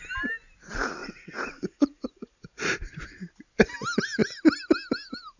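People laughing, stifled and wheezy, with coughs and breaths. About three and a half seconds in it breaks into a fast run of laughs, about five a second, with a high wavering squeal over them.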